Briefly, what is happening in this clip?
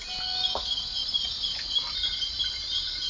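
Insects chirping steadily, a regular pulsing chorus like crickets.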